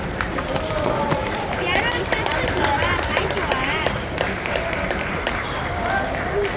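Table tennis ball clicking sharply off paddles and table during a rally, then a scatter of further bounces, in a large echoing hall with people's voices talking in the background.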